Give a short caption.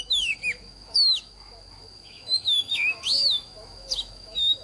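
Oriental magpie-robin singing: long runs of quick, varied whistled notes and slurs with short pauses between phrases, over a steady high-pitched tone.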